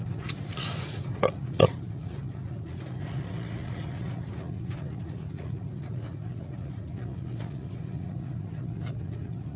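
Steady low hum inside a parked car's cabin, with rain tapping on the windshield. Two sharp knocks a little under one and a half seconds in, and a smaller one near the end.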